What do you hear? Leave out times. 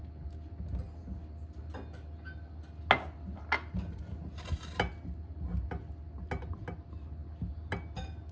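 Silicone spatula scraping and knocking against a stainless steel wok and a glass bowl while sticky syrup is scraped out: scattered clinks and taps.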